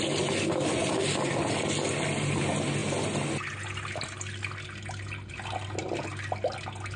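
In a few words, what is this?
water tap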